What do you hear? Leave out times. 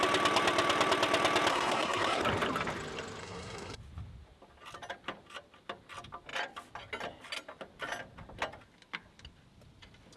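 Soviet tractor's diesel engine running with rapid, even firing knocks.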